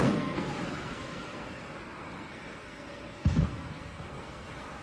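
Aerial firework shell bursting overhead with a sharp bang that fades over about a second. About three and a half seconds in comes a shorter double thump as the next shell is fired up from its launch tube.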